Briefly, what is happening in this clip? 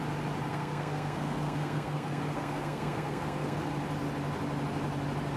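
A motor running steadily, a constant hum with no change in speed.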